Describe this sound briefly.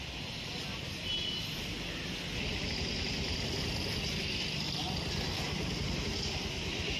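Outdoor street ambience.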